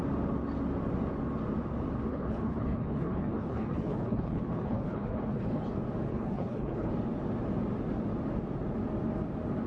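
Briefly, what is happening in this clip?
Steady roar of cabin noise inside an Airbus A350-900, with air and engine noise running evenly and a faint low hum beneath.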